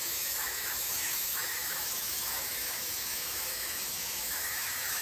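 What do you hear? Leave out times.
Steady hiss of a hose spray nozzle as a jet of water sprays onto a heat pump's condenser coil fins from inside the unit. This is the first rinse, pushing debris back out through the coil.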